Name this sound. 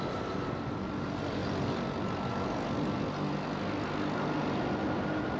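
go-kart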